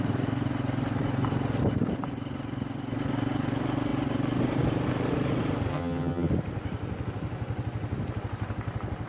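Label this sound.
scooter engine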